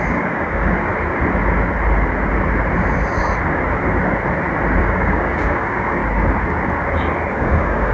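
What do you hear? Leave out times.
Steady rushing background noise, even in level, with a few faint ticks scattered through it.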